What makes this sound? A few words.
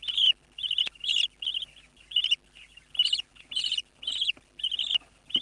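budgie chick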